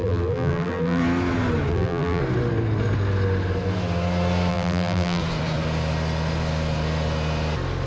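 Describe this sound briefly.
Two-stroke snowmobile engines running under way, with track and wind noise.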